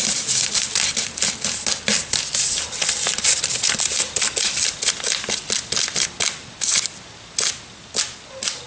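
Fingernails scratching and tapping on the wrapper of a roll of plastic garbage bags: a rapid, irregular run of crisp scratches and clicks that thins out to a few strokes near the end.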